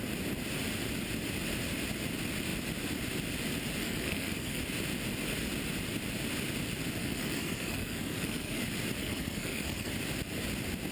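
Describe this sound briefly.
Motorcycle cruising at a steady speed: a constant low rumble of wind on the microphone mixed with engine and road noise, with no change in pitch or level.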